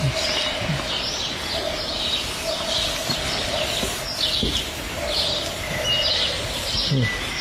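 Birds chirping over and over in the background, with a sharp click about halfway through and a few soft thumps from the flicking of Subbuteo table-football figures.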